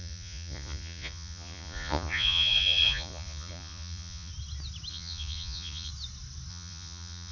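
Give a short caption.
Steady low wind rumble on the microphone.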